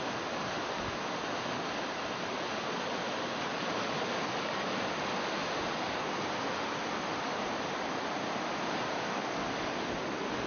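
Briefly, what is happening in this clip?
The current of a Pyrenean gave (mountain river) rushing steadily over shallow rapids and gravel riffles.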